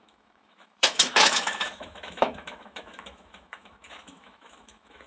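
Loaded barbell clanking down into the hooks of a steel bench-press rack about half a second in: a few sharp metal knocks, then lighter clatter dying away.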